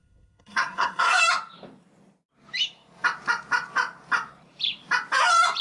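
Chicken calls: a short rooster crow about a second in, a quick run of about five clucks in the middle, then another crow near the end.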